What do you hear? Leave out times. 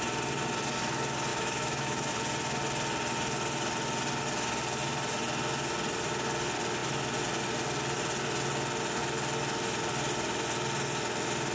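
Steady mechanical whir and hum of a running film projector, with an even hiss.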